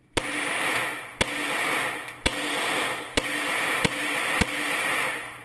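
Handgun fired six times in an indoor range booth, each shot sharp and followed by echoing reverberation. The shots come about a second apart, the last two closer together.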